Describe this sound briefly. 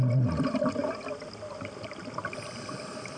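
Scuba diver breathing through a regulator underwater.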